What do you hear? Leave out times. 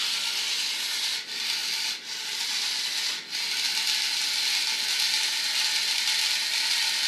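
Small electric can opener running continuously, its motor and gears whining and grinding steadily as it works around a can, with a few brief dips in the sound.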